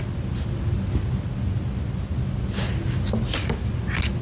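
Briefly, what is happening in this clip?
Tarot cards being handled: a few soft slides of card against card and several light, sharp taps as cards are set down.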